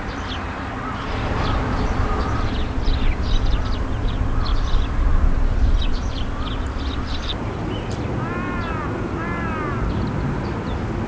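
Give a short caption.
A low outdoor rumble with a few short bird calls.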